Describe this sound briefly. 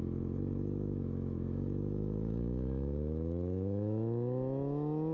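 Kawasaki Z800's inline-four engine under way.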